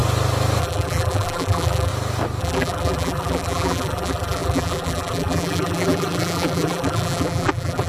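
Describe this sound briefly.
A CFMoto GT400 motorcycle riding at speed: a steady low rumble of wind on the microphone over the engine running, the rumble jumping in level abruptly several times.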